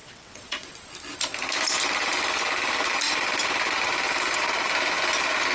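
Colas Rail Class 70 diesel locomotive passing close by: its engine's fast, steady buzzing drone swells in about a second in and holds, with a few sharp clicks.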